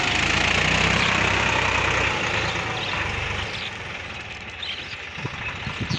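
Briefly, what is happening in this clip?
Swaraj 960 diesel tractor engine running steadily as it pulls a rotavator through the soil.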